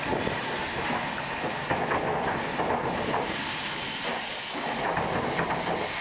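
Ivatt steam locomotive on the move at low speed, with a steady hiss of steam from its cylinder drain cocks and irregular knocks and rattles from the engine running over the rails.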